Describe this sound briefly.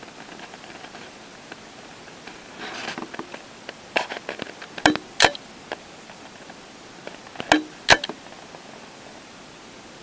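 A camcorder being handled and set up: rustling and scraping with sharp clicks.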